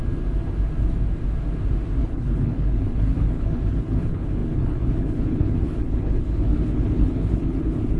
Soundscapes > Urban
Train interior
The room tone of a running train
train, subway, locomotive, ambience, station